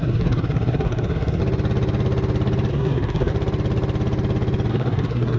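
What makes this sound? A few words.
boat engine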